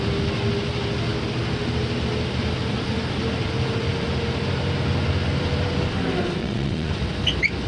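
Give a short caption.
Bus engine and drivetrain running while the bus drives, heard from inside the cab: a steady low drone with a whine that slowly rises in pitch.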